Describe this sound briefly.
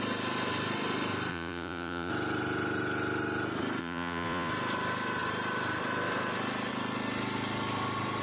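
Log splitter's engine running steadily, its pitch shifting down and up a few times as the splitter is worked on a small branch.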